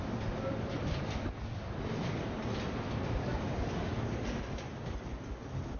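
Steady loud rumble of confectionery factory machinery running, with scattered clatter and knocks.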